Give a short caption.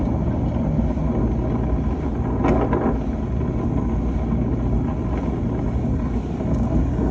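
Brazing torch flame burning steadily as it heats a copper refrigerant line joint at the compressor.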